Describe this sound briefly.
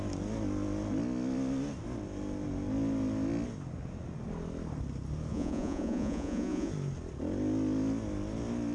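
Dirt bike engine heard from on the bike, revving up and down as it is ridden: the pitch climbs under throttle.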